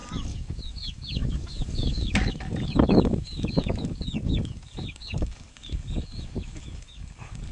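Chicks peeping: many short, high, falling cheeps, several a second, over a low uneven rumble that is loudest about two and a half seconds in.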